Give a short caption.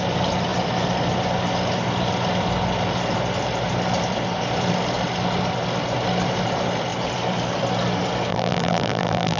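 Steady electric hum of an aquarium pump motor running.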